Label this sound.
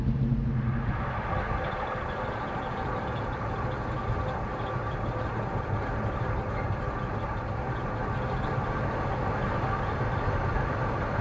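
truck engine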